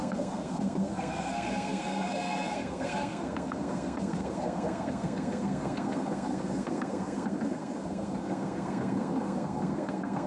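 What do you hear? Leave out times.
Miniature railway train carriages rolling along the track with a steady rumble and the click of the wheels over rail joints.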